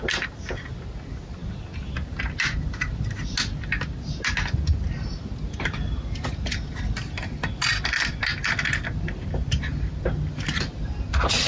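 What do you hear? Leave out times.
Plastic Lego bricks clicking and clattering as pieces are picked from a pile and pressed onto a model. The light clicks come irregularly, with a few denser clusters.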